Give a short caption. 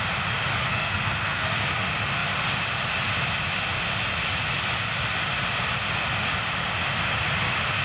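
Antonov An-124-100's four D-18T turbofan engines running steadily on the ground, a constant whine over a low rumble with no change in power.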